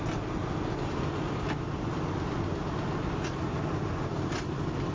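1969 Ford F100's small-block Windsor V8 running steadily while driving, heard from inside the cab over road and tyre noise. A few short knocks come through about every second or two.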